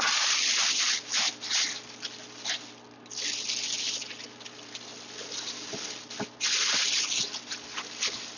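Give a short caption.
Clear plastic bag crinkling and rustling in irregular bursts as a full-size football helmet is handled and slid into it.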